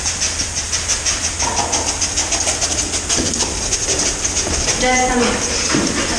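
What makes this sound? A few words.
dog sniffing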